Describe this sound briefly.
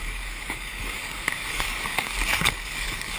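Rushing whitewater of an artificial slalom course, with repeated splashes of canoe paddle strokes.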